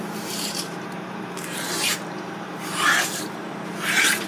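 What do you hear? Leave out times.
Fingers skinning a raw cuttlefish mantle: several short rubbing, tearing strokes as the thin skin is pulled from the slick flesh.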